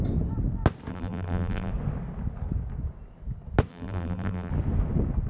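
Fireworks going off: a dense low rumble of booms, with two sharp bangs about half a second in and again about three and a half seconds in, and smaller cracks near the end.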